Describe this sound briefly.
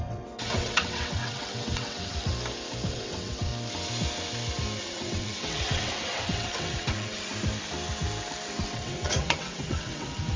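King oyster mushroom slices sizzling steadily as they pan-fry in vegan butter in a skillet.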